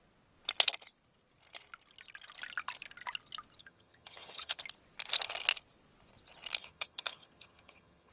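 Water dripping and splashing in short, irregular bursts, with a couple of sharp clicks about half a second in.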